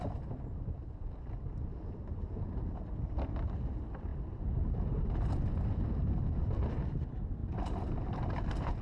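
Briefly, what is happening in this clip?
Wind buffeting the camera microphone and tyres rolling on dirt as a mountain bike rides fast down a forest trail, with sharp rattles and knocks from the bike going over bumps.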